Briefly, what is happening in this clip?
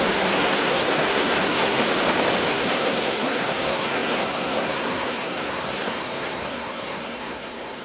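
Waterfall.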